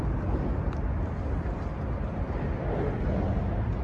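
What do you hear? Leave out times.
Wheelchair rolling over a concrete pier deck: a steady low rumble, with a few faint ticks.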